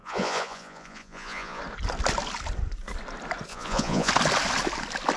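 A hooked channel catfish thrashing and splashing at the water's surface as it is drawn to the bank and into a landing net. The splashing starts suddenly about half a second in and grows louder toward the end.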